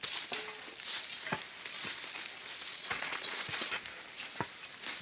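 Burning forest undergrowth crackling and hissing, with a few louder snaps, as a hand tool beats and scrapes at the burning brush.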